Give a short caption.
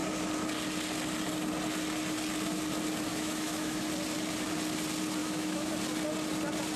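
Fire engine's motor and pump running steadily, a constant low hum under an even hiss of water jetting from a fire hose.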